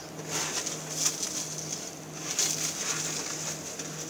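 A plastic bottle cap set down on a worktable, two light clicks right at the start, followed by a faint, steady low hum.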